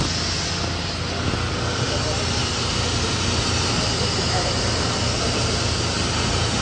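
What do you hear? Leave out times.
Packaging line of a cartoner and a case erector and sealer running steadily, with a constant hum and hiss.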